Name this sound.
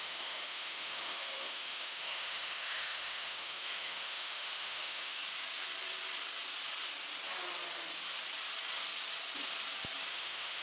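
power tool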